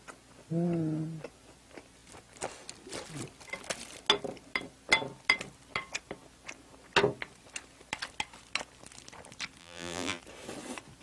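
A person eating close to the microphone: a brief hummed 'mmm' about half a second in, then wet chewing and mouth clicks mixed with the taps of a wooden spoon and chopsticks on a plate. Near the end comes a scraping, shovelling rush as rice is spooned from the lifted plate into the mouth.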